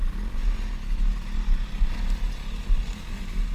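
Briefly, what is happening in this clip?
An off-road motorcycle engine runs while riding a rough dirt trail, its pitch rising and falling with the throttle under a heavy low rumble of buffeting on a helmet-mounted camera.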